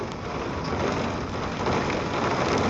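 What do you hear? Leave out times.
Heavy rain mixed with small hail, a dense patter of drops and hailstones striking the window and yard.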